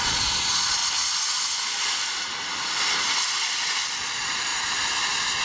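Steam hissing hard and steadily from the Förstlingen replica steam locomotive, starting suddenly.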